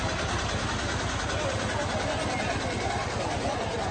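A motor vehicle engine running close by, with a fast, even throb, under the chatter of a crowd.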